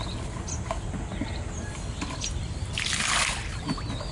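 A short splash of water about three seconds in, with a few faint bird chirps.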